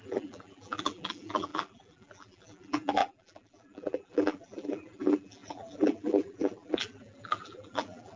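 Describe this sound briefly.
Close-miked chewing of raw leafy greens.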